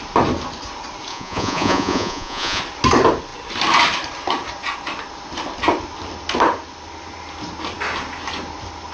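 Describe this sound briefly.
Metal pet food bowls clinking and clattering irregularly as they are handled and set down on a wooden floor, with dog sounds mixed in.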